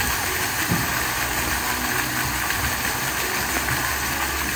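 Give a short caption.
Fountain jets splashing steadily into a shallow pool, an even rush of falling water over a low rumble.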